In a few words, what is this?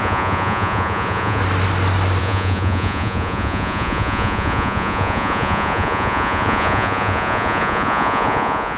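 car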